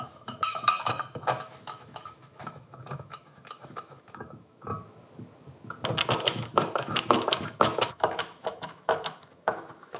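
Metal screws and a metal mounting bracket being handled and screwed onto a plastic water filter housing head with a screwdriver: a run of small clicks, taps and scrapes, sparse at first and busier from about halfway.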